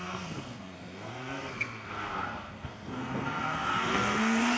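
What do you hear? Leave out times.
Rally car engines revving hard as they drive the stage. The pitch climbs steeply and drops back at each gear change, with sharp cracks at the shifts.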